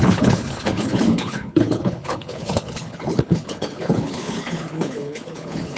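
Clatter of a barricade being pulled apart: furniture panels knocking and banging together, with broken glass clinking. One sharp, loud bang comes about one and a half seconds in.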